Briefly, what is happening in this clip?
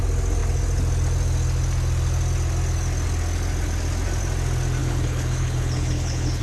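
BMW 640i convertible's turbocharged 3.0-litre straight-six cold-starting.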